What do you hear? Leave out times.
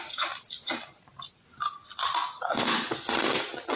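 Hard clear ice being crunched between the teeth: dense, rapid cracking and crunching.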